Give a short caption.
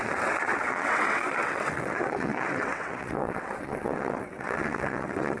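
Skis sliding and scraping over snow, a steady rushing noise mixed with wind on the microphone.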